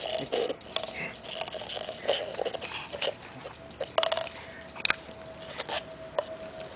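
A dog licking whipped cream out of a paper cup and pushing the cup along concrete: irregular wet licks mixed with the cup tapping and scraping on the pavement.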